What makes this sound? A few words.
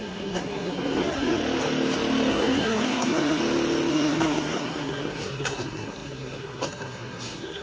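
digging tool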